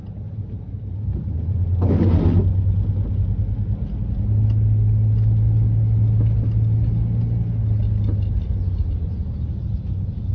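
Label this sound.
van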